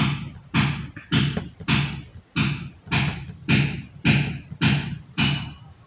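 Laptop pointer button clicked about ten times at an even pace, a little under two clicks a second, stopping about five and a half seconds in, with a few fainter ticks after. These are repeated clicks with the paint-bucket fill tool.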